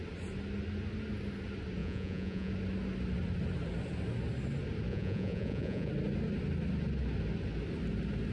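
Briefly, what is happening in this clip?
City street traffic: the steady noise of passing vehicles, with an engine hum that rises and falls as cars and buses go by.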